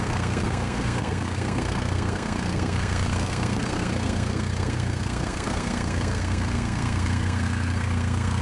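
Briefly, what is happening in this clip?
A river boat's gasoline motor running at a steady speed, a constant low drone.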